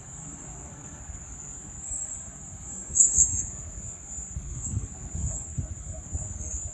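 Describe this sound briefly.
Outdoor ambience: a steady high-pitched insect buzz throughout.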